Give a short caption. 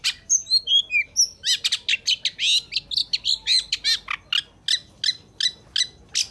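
Long-tailed shrike (cendet) singing: long runs of short, sharp, high chirps.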